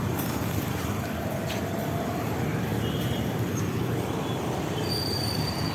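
Street traffic with motorcycles and other vehicles running, a steady low rumble. A thin, high, steady squeal starts about four and a half seconds in.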